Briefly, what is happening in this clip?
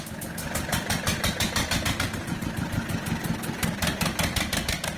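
Zetor 2023 tractor diesel engine running with an even, rhythmic knock of firing strokes.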